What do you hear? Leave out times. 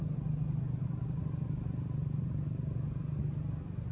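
A motor running steadily nearby with a constant low drone.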